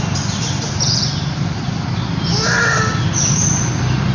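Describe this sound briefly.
Forest ambience.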